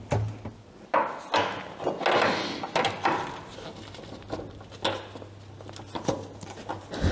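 Hydraulic hoses and quick couplers on a small loader being handled and pushed together: a string of short metallic clicks, knocks and rattles, busiest about one and a half to three and a half seconds in, over a faint steady low hum.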